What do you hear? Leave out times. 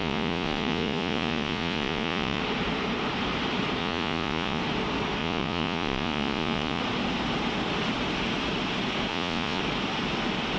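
Jet airliner engines running with a loud, steady roar, a faint high whine riding on top.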